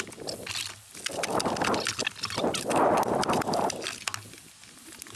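Cooked yabby (freshwater crayfish) shells being cracked and pulled apart by hand on a wooden board: a run of sharp cracks and snaps, thickest from about one to four seconds in.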